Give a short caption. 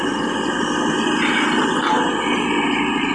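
JCB tracked excavator's diesel engine running steadily as the machine swings and digs into soil.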